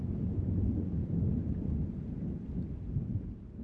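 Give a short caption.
A low rumbling noise with no clear pitch.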